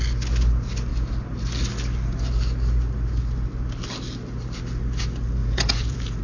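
Gloved hands rustling and scraping against a plastic dashboard panel and a sheet of cardboard while working epoxy around the nut inserts: a string of short scrapes and light taps over a steady low hum.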